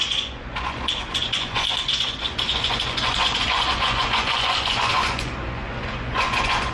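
Tic Tac mints shaken out of their plastic box into a plastic pill bottle: a dense run of small clicks and rattles, a short pause, then another brief run near the end.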